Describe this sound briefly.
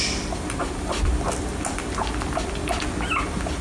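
Week-old Cocker Spaniel puppies nursing.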